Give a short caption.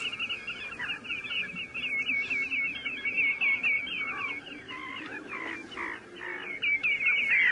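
Common redshank calling.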